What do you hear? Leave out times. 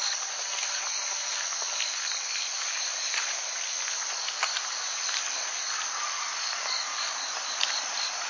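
Crickets chirping steadily.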